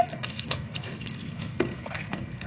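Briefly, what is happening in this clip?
Roosters clucking and calling in short bursts.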